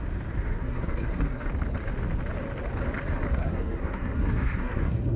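Wind rushing over an action camera's microphone and mountain bike tyres rolling fast on a dry dirt trail, a steady rumbling noise with small rattles and knocks from the bike. The noise dips briefly near the end.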